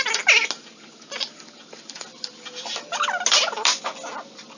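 Ratcheting plastic-pipe cutter squeaking as its blade works through plastic water pipe, with a drawn-out squeal and then two sharp clicks about three and a half seconds in.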